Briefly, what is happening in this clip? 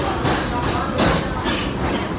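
Passenger train running, heard from on board: a steady rumble with scattered clicks of the wheels over the rails.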